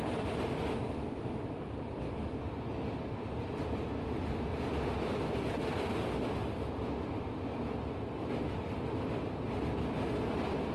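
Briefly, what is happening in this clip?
A train running across a steel girder railway bridge, heard from on board.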